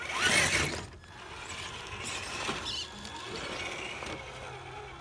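Electric motor and gear drive of a Traxxas TRX-4 RC crawler whining at changing pitch as it works up over rocks. A short loud rush of noise comes just after the start and lasts under a second.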